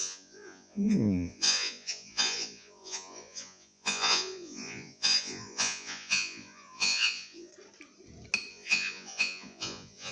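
Metal spoon scraping and clinking against a ceramic plate while scooping rice, with repeated sharp clinks that ring briefly. About half a second in, a short low voice sound falls in pitch.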